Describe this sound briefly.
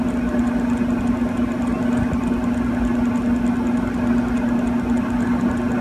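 A steady low hum with a single even pitch.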